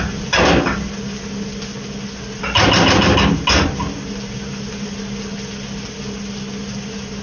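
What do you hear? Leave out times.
Garlic and ground coriander frying in butter and oil in a non-stick frying pan.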